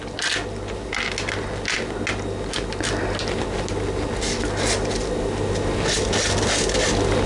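Drained, soaked basmati rice tipped from a metal sieve into a foil tray and spread by hand: scattered light taps, clicks and rustles of wet grains, sieve and foil, with a cluster of them near the end.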